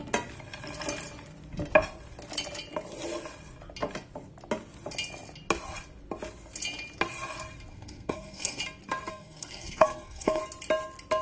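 Roasted peanuts and other chutney ingredients tipped from a pan into a stainless steel mixer-grinder jar: a run of small clattering hits against the metal, some leaving a short metallic ring.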